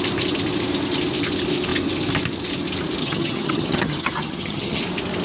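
Water draining from an RV's opened plumbing drains and spattering steadily onto the pavement. Over it come sharp clicks about two and a half and four seconds in, as a key unlocks the compartment door's latch and the door is pulled open.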